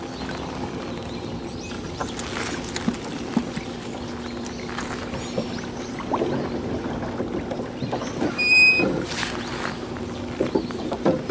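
Bow-mounted electric trolling motor humming steadily. It cuts out about half a second in, runs again from about halfway through and stops near the end. Light knocks and taps sound against the boat, with a brief high note and a louder knock about eight and a half seconds in.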